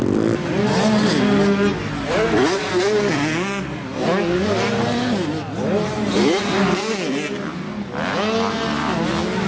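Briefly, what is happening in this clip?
Several dirt-bike engines running together.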